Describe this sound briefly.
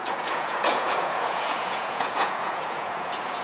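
Tennis balls struck with rackets.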